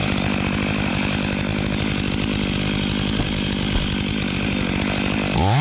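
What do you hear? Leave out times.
Husqvarna 3120 chainsaw, a big single-cylinder two-stroke on a long bar, running at full throttle as it cuts through a mountain ash trunk. Its revs sag and pick up again under load in two stretches.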